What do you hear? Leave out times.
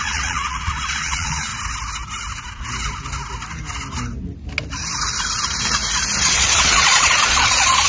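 Toy-sized model tractor driving over loose river pebbles: a dense crackle and clatter of stones shifting under its knobbly tyres.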